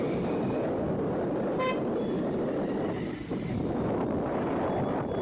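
Loud, dense rushing road noise with a short vehicle horn toot about one and a half seconds in.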